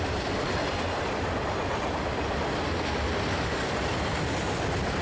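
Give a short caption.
Freight cars of an intermodal train, carrying highway trailers on flatcars and double-stack containers, rolling past loud and steady, with the rhythmic clickety-clack of wheels over rail joints.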